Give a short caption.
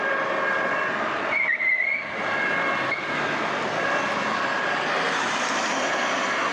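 Pneumatic two-tone horn (Martinshorn) of a Mercedes-Benz Econic aerial platform fire truck sounding continuously, alternating between two pitches.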